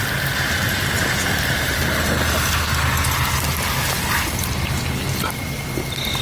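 Thickened gravy bubbling in a steel pot on a wood-burning twig stove, stopping about four seconds in when the pot is lifted off the flame. Under it, the stove's fire burns with a low steady rumble and a few small crackles.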